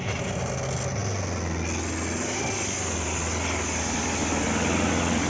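Sonalika DI 750 tractor's diesel engine running hard under load as it drags a double harrow, a steady low drone that grows a little louder as the tractor passes close by about five or five seconds in.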